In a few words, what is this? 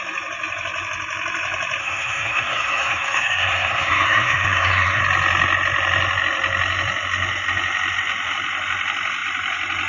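tractor engine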